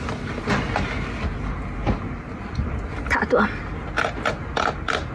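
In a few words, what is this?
tear strip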